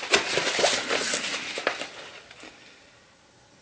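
Coated packraft fabric rustling and crinkling as it is handled and pressed into line along a seam, with small ticks and scrapes. It dies away about halfway through.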